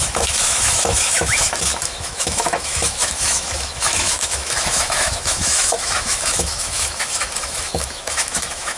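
Irregular taps, clicks and rustles of hands handling a foam RC airplane and its battery pack and plug on a wooden table.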